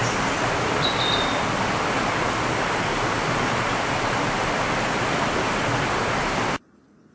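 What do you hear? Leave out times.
Steady rush of a babbling stream.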